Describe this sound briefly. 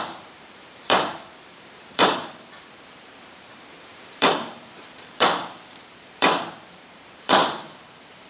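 About a dozen sharp knocks, each ringing out briefly in a bare, echoing room.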